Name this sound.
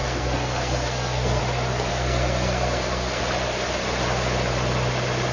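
boat engine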